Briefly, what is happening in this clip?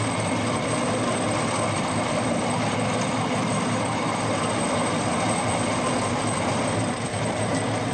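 Rail-mounted golf cart running along railway track: a steady motor hum with the rumble of its wheels on the rails and a faint steady whine.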